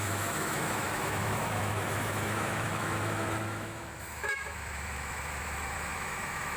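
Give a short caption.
Heavy loaded trucks' diesel engines labouring uphill at low speed, a loud, steady low engine note over the hiss of heavy rain and wet tyres.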